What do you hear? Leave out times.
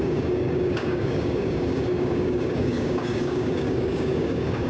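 A train rolling past with a steady rumble, its wheels squealing in high tones for stretches and clicking now and then over the rail joints.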